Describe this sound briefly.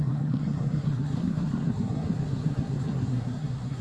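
Subaru Impreza rally car's flat-four engine idling steadily at close range.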